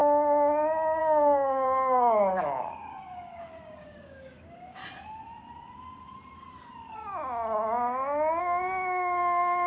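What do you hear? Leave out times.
Small poodle howling: two long wavering howls, each drooping in pitch as it ends, with a fainter rising-and-falling howl between them.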